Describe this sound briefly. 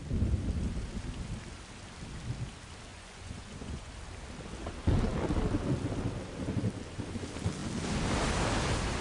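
Thunderstorm.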